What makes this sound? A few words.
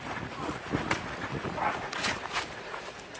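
dog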